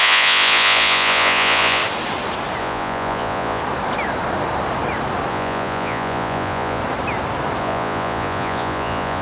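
Model rocket's C6-5 upper-stage motor lighting right after its B6-0 booster burns out, a rushing hiss that fades as the rocket climbs away and stops about one and a half seconds in. After that, quiet open-air background with a few faint bird chirps.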